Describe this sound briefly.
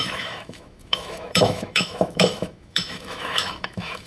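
A metal spoon stirring and mashing a thick, crumbly walnut-pulp mixture in a ceramic bowl.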